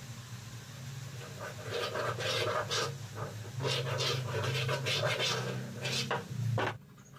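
A wooden beam compass's pencil scratching across plywood in a series of strokes as a circle is drawn, over a low steady hum. A sharp tap near the end, then quieter.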